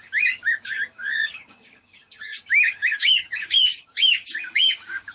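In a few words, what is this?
cockatiel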